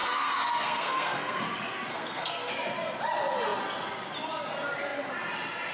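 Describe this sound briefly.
Volleyball rally in an echoing school gymnasium: sharp ball hits over spectators' voices.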